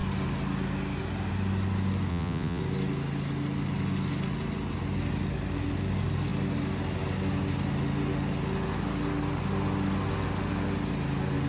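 Lawn mower engine running steadily, its pitch shifting slightly now and then.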